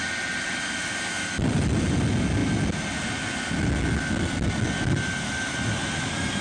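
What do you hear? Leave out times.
Shockwave jet semi truck's three Pratt & Whitney J34 jet engines running under a heavy roar.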